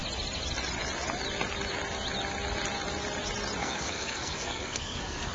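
Outdoor countryside ambience: faint bird chirps over a low rumble of wind on the microphone, with a sharp click or two near the end.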